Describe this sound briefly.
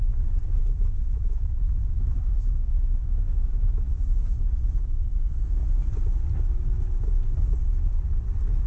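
An off-road vehicle driving up a rocky gravel trail: a steady low rumble of engine, tyres and drivetrain.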